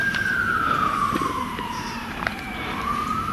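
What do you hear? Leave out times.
A siren wailing slowly.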